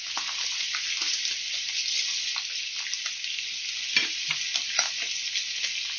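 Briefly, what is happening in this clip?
Beef short ribs sizzling as they sear in a stainless steel pan, a steady hiss. Metal tongs click and scrape against the pan and the meat as the ribs are turned and moved.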